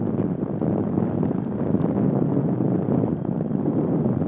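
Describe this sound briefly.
Wind rushing over the microphone of an iPhone strapped to a ParkZone Radian Pro RC glider in flight: a rough, steady rush that swells and dips.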